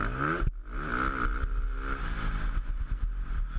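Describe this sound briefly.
KTM 450 motocross bike's single-cylinder four-stroke engine at race pace, its pitch rising and falling again and again as the throttle is opened and chopped, with brief drops in level. Steady wind noise rushes over the helmet-mounted microphone.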